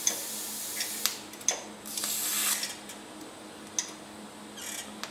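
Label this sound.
TIG welder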